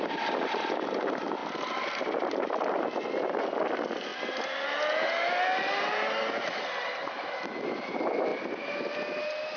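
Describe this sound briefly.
Kawasaki Versys 1000 LT motorcycle's inline-four engine running as the bike pulls away at low speed and rides off.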